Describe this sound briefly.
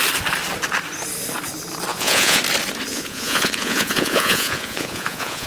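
Fabric rustling and crinkling as a padded folding camping cot is shifted and adjusted, in several bursts with a few light knocks.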